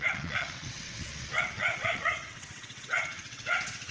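Dog barking in short quick runs of two to four barks, with wind rumbling on the microphone.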